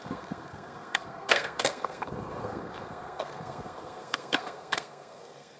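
Skateboard wheels rolling on smooth concrete, with sharp clacks and knocks of the board. A loud pair comes about one and a half seconds in and several smaller ones follow later. The rolling fades near the end.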